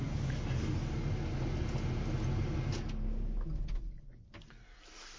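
A John Deere wheel loader's diesel engine running steadily, heard inside the cab. It cuts out about three and a half seconds in with a click, and the low rumble fades away after it, as though the engine is shut off.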